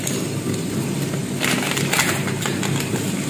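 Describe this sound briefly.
Plastic spice sachet crinkling as it is torn open and its ground coriander shaken out.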